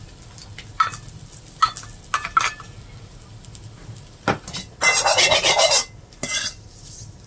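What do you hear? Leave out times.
A metal ladle clinking and scraping in an iron wok.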